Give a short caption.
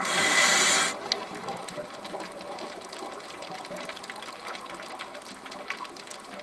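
Scuba diver breathing through a regulator underwater.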